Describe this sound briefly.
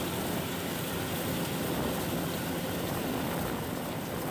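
Yanmar 850 combine harvester running steadily under load while cutting and threshing rice, heard close up from the operator's seat: a constant engine drone mixed with the noise of the cutting and threshing machinery.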